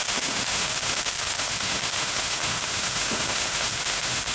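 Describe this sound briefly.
Beef slices, potato and green beans sizzling on a hot tabletop grill pan: a steady hiss with many small pops and spits.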